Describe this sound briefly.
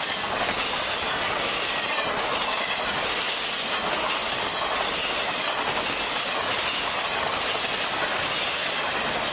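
Double-stack intermodal freight cars rolling past fast and close: a steady loud rush and rumble of steel wheels on rail, with a regular clickety-clack of wheels crossing rail joints.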